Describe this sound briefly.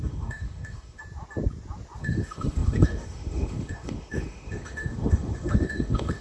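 Peacock goat grazing, with irregular ripping and crunching as it crops grass, and a bell tinkling on and off.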